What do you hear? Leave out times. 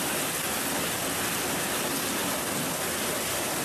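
Heavy rain falling steadily.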